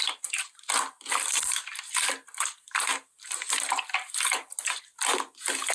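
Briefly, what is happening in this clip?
Pink 'vinyl' (plastic-bag texture) slime being pressed, folded and squeezed by fingers.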